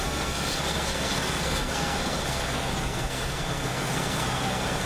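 Sprinter shuttle van driving uphill, its engine and road noise heard from inside the cabin as a steady low hum.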